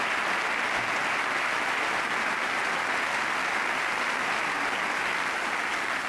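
A large audience applauding, a steady even clatter of many hands clapping that dies away near the end.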